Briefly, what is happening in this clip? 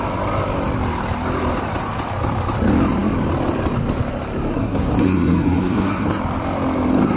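Dirt bike engine racing over an off-road course.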